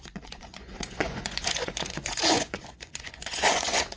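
A trading-card pack wrapper being torn open and crinkled by hand, in a run of rustling rips that are loudest about two and a half seconds in and again near four seconds.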